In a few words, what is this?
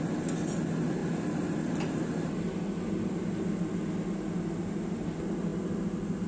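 whisk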